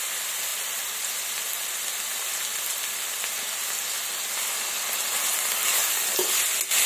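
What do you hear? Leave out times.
Chopped onions sizzling in hot oil in a pan, a steady hiss.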